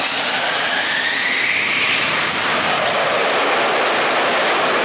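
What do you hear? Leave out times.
F-35C's Pratt & Whitney F135 turbofan running with a steady jet whine over a rushing noise.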